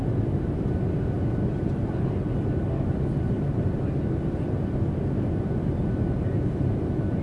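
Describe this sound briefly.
Airplane cabin noise in steady flight: a constant low rumble and rush of air that never changes, with a faint thin steady tone above it.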